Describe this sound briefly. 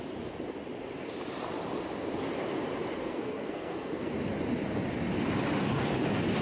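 Ocean surf washing onto the beach, with wind on the microphone.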